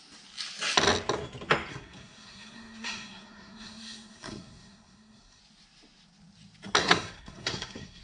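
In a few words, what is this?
compressor parts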